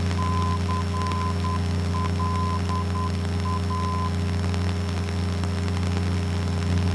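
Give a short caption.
Cessna 172N's four-cylinder Lycoming engine and propeller droning steadily at climb power.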